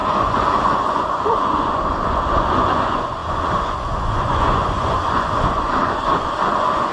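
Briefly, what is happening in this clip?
A snowboard sliding and carving down a slope, its base and edges hissing and scraping over choppy snow. Wind buffets the microphone as the rider moves, and the rumble rises and falls with each turn.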